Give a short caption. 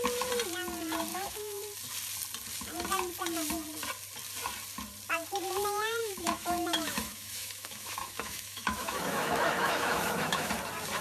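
Minced beef and chopped vegetables sizzling in a nonstick pot while being stirred with a spatula, with a steady hiss and many small scrapes and taps of the spatula against the pan.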